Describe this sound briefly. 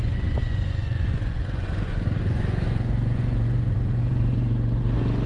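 A vehicle's engine running steadily while driving on the road, its pitch rising and falling with speed.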